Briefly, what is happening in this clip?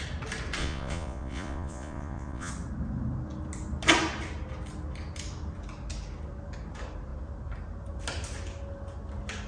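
Vinyl wrap film and its backing paper rustling and crinkling as they are handled, peeled and pressed onto a car's rear spoiler, with scattered small clicks and scrapes.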